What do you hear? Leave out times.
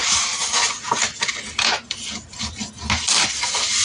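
White card paper being handled and folded by hand, with creases pressed in along the folds: irregular rustling and sliding swishes, punctuated by sharp crackles of the card.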